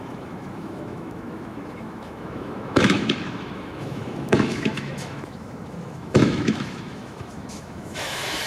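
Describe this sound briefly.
Five sharp bangs of riot-control weapons being fired, each with a short echo.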